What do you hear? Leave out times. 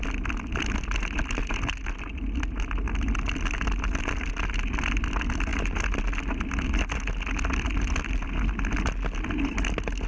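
Wind buffeting the microphone, with a steady rumble and rattle of small bumps, as a mountain bike with a mounted action camera rides fast along a dirt singletrack trail. The sound is muffled and deep, with no engine note in it.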